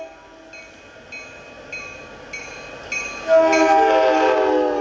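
A bell dinging steadily, about every 0.6 seconds, as a diesel commuter train approaches; about three and a half seconds in, the locomotive's air horn sounds a long chord blast, the loudest sound, still going at the end.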